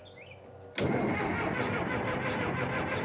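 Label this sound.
diesel engine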